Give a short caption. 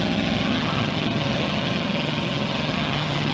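Wheel Horse garden tractor engine running steadily out of sight.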